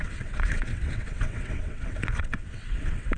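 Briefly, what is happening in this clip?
Wind rushing over a bicycle-mounted camera's microphone while riding, a steady low rumble with a hiss above it and many small clicks and rattles from the road.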